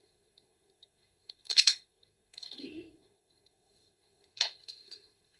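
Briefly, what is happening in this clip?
Clicks and clacks of a metal motorcycle phone holder being handled as the phone is taken out of its clamp arms and laid down.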